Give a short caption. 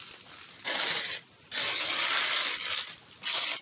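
Dried pork-casing sheet rustling and crackling in irregular bursts, with small clicks, as it is wrapped by hand around rolled raw pork belly.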